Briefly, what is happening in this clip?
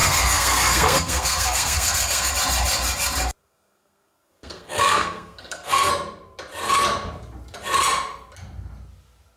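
Metal being filed on a small steel bracket clamped in a bench vise.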